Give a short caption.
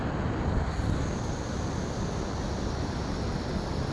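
Steady wind rush on the plane's onboard camera with the high whine of the Bixler 2's brushless motor and propeller in flight.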